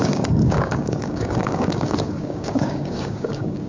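Speech pages in a shiny plastic sleeve rustling and crinkling as they are handled and sorted, with a run of small clicks and rustles that thin out after about two and a half seconds.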